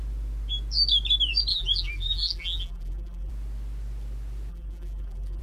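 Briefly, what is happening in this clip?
Snow bunting singing.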